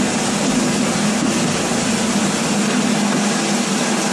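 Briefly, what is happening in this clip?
RIDGID K9-306 FlexShaft drain machine running, its motor spinning the cable and chain knocker inside a grease-clogged 3-inch drain line, a loud steady hum with rumble.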